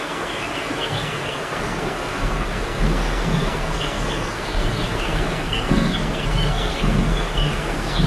La passerelle toute neuve en aluminium qui permet aux piétons de traverser le Sierroz, seules les fauvettes chantent encore en cette saison.